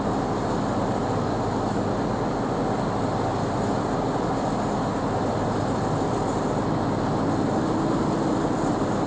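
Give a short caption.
Heavy diesel truck engines running steadily.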